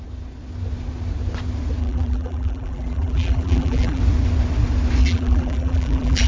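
Steady low room rumble with a constant hum, broken by a faint click about one and a half seconds in and a sharper click near the end.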